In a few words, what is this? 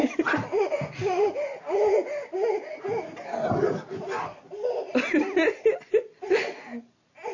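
baby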